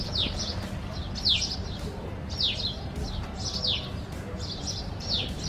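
Small birds chirping: sharp downward-sliding chirps about once a second, with softer chirps between, over a low steady background hum.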